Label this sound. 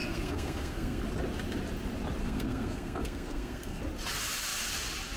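subway train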